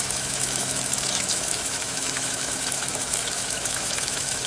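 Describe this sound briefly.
Cornmeal-battered crappie nuggets deep-frying in a pot of hot oil: a steady sizzle full of fine crackles, over a steady low hum.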